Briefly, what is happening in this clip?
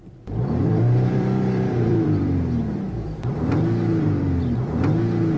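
Volkswagen turbocharged four-cylinder petrol engine being revved while the car is standing still: about eight quick blips of the throttle, each one rising and falling in pitch, with the engine settling back to idle between them.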